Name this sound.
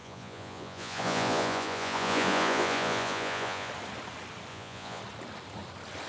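ocean waves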